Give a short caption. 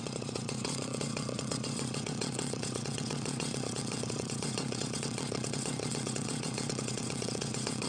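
Early-1980s Husqvarna L65 chainsaw's two-stroke engine idling.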